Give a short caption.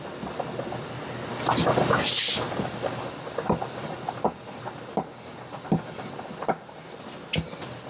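Kitchen knife cutting cutlassfish fillets into strips on a wooden chopping block.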